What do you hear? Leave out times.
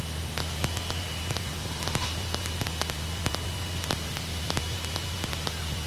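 Crackling, clicking static from old recording equipment over the steady low drone of a Cessna 150 Aerobat's Continental O-200 four-cylinder engine and propeller in cruise.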